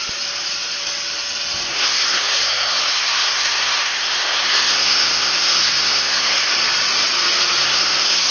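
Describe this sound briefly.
Aerosol spray-paint can hissing in long steady bursts as paint is sprayed onto a steel table frame.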